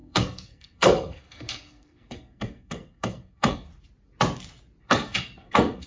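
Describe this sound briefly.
Husqvarna Forest Axe carving a point on a stick of green wood held on a chopping block.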